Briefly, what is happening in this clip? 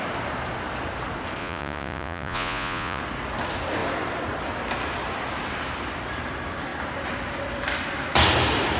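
Ice hockey play in an indoor rink: skates on the ice and sticks and puck knocking, over echoing arena noise.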